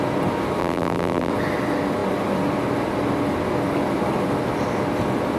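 Steady background din of a restaurant dining room, with ceiling air conditioners running.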